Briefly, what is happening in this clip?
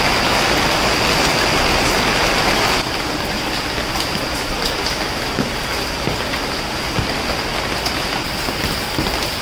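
Heavy rain falling steadily as a dense hiss.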